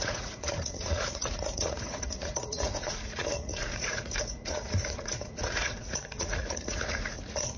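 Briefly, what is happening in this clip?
Raw seasoned crab pieces being mixed by hand in a stainless steel bowl: shells clatter and scrape against the steel in a busy run of irregular clicks.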